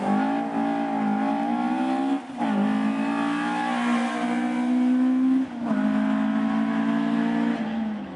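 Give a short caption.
Rally car engines revving hard, the pitch climbing through each gear and dropping at every change, with tyre squeal. Three clips are cut together.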